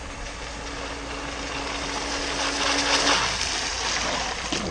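Pro Boat Blackjack 24 RC catamaran running at speed on a 3-cell battery: the brushless electric motor's steady whine and the hiss of spray build as it comes up the channel, loudest about two and a half seconds in. It then turns hard near the bank, with two short splashy bursts.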